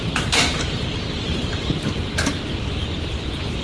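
A metal spoon clinking and tapping against a bowl in a few short, light clicks, the sharpest about half a second in, over a low steady background hum.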